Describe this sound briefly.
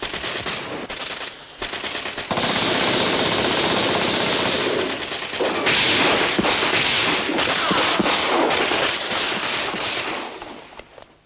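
Automatic gunfire: several submachine guns firing long, rapid bursts in quick succession, with brief breaks between stretches.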